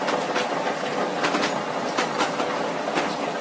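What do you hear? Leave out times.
Heavy rain falling: a steady hiss with irregular sharp ticks of single drops striking close by.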